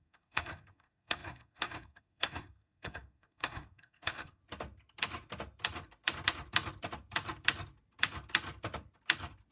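Remington Personal-Riter manual typewriter being typed on, one key at a time: the typebars strike the paper on the platen in sharp clacks, about two or three a second at an uneven pace.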